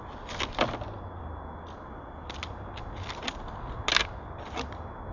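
Scattered sharp clicks and taps of a Wacom Intuos tablet box's cardboard and plastic packaging being handled, the loudest a little after four seconds in, over a low steady rumble.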